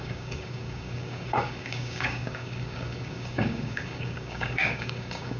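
A few short light clicks and taps, spaced a second or more apart and the loudest about four and a half seconds in, over quiet room tone.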